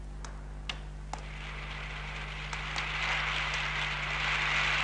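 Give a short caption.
A few sharp clicks of a table tennis ball in a rally.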